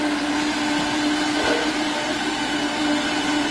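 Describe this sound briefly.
Commercial countertop blender running steadily with a motor whine as it blends mixed fresh fruit into juice.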